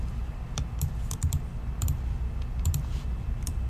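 Computer keyboard and mouse clicks: about a dozen short, sharp clicks spread unevenly, with a low hum underneath.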